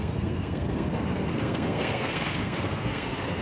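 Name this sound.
vehicle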